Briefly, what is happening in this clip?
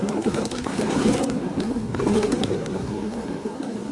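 Steel hardtail mountain bike ridden over a rocky trail. The tyres crunch over stones, with frequent knocks and rattles from the bike, and wind buffets the handlebar camera's microphone.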